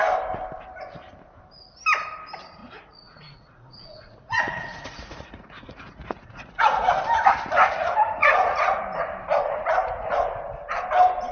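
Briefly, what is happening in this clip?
Bedlington terrier barking at a wild boar it is holding at bay, in fast, nearly continuous strings of barks.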